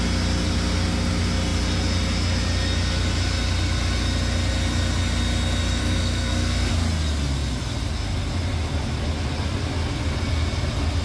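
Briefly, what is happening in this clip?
A 1993 GM 4.3-litre V6 engine running at idle.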